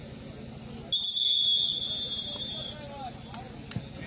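A referee's whistle gives one long, steady blast of just under two seconds, starting about a second in, over crowd noise. In kabaddi this marks the end of a raid in which the raider has been tackled.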